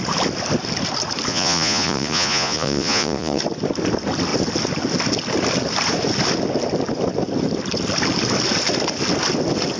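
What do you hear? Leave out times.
Wind buffeting the microphone, with choppy water slapping and splashing against a kayak's hull: a steady rush broken by frequent small splashes.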